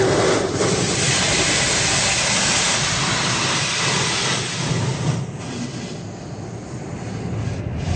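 Automatic car wash high-pressure rinse jets spraying against the car, heard from inside the cabin: a loud, steady hiss over a low rumble. It eases off about five seconds in and builds again near the end.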